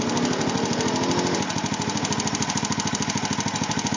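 Honda XRM125 single-cylinder four-stroke engine idling with rapid, even firing pulses. About a second in, the idle drops to a slower, quieter beat as the carburetor mixture screw is turned past its best point.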